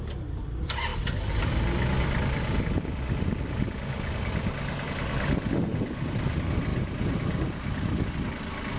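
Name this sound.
tractor engine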